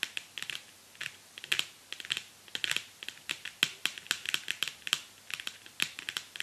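Long fingernails tapping on a small green-framed chalkboard: quick, irregular clicks, several a second, often in little rapid runs.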